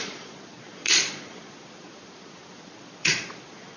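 Sharp metallic clicks from a stripped ZB30J trigger group as its safety selector lever is turned back and forth: a few faint ticks, then four crisp clicks spaced about one to two seconds apart, the second the loudest.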